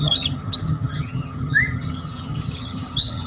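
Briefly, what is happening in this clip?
Domestic canary singing in the fast, chattering twitter that canary keepers call "ngeriwik".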